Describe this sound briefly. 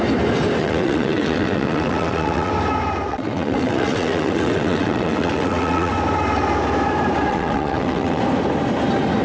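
Long double-stack intermodal freight train rolling past close by: a steady rumble of steel wheels on rail with clickety-clack over the joints.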